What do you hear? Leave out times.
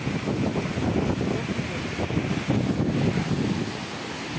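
The Tortum Waterfall's falling water rushing steadily.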